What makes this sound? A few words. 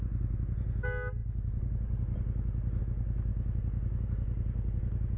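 motorcycle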